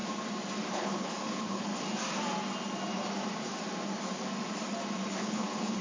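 Steady machinery hum with a constant hiss, as from machines running nearby; a couple of faint clicks about a half and one and a half seconds in.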